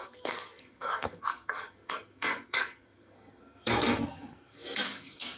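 Metal spatula scraping and tapping around a kadai as dry-roasted cumin seeds are scraped out onto a steel plate: a run of short scrapes and clinks, then a few longer, louder scrapes about four seconds in.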